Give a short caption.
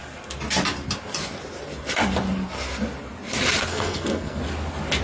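Papers being handled on a stainless-steel shelf: a handful of separate short rustles and clicks.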